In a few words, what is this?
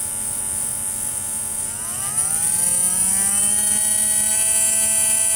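electric motor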